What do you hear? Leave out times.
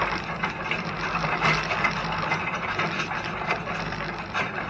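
Field cultivator working through soil, its frame, chains and harrow rattling and scraping steadily over rough ground, with a tractor engine droning underneath.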